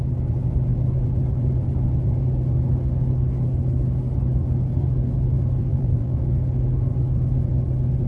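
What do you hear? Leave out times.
Steady low hum throughout.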